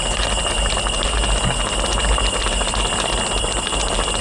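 A pot of pla daek (fermented fish) broth bubbling on a small stove while a plastic ladle stirs and scoops it, with small scattered clicks from the ladle against the pot. A steady high-pitched tone runs underneath.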